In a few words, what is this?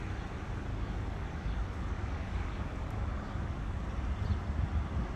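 traffic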